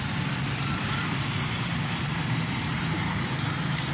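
A motor vehicle engine running steadily, a constant low hum under a wash of hiss.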